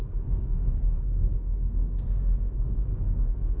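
Steady low rumble of a Volkswagen Golf petrol car driving slowly, heard from inside the cabin: engine and tyre noise from the road.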